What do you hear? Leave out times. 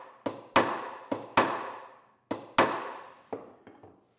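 A hammer tapping a wooden block held against a glued dovetail joint, driving the tails home to close a gap at the glue line. There are about seven sharp knocks, lighter and harder ones alternating.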